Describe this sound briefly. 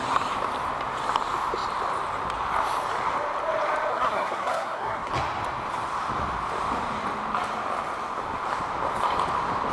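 Ice hockey play heard from the referee's helmet camera: a steady noise of skating on the ice with scattered sharp clicks and knocks of sticks, puck and skates.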